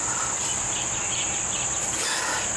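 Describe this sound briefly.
Steady high-pitched chirring of insects.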